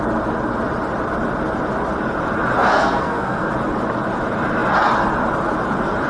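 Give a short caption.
Steady road and engine noise inside a moving car's cabin. About nine short, louder bursts of noise rise above it at irregular intervals.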